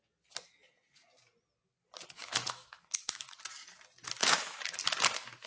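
Plastic bait packaging being crinkled and torn open by hand: a short tap about half a second in, then dense crackling and ripping from about two seconds in until near the end.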